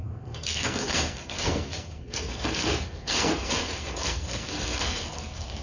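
Clear plastic packaging bag crinkling and rustling as it is pulled off a small boxed battery charger, in quick, uneven crackles that start about half a second in and die down near the end.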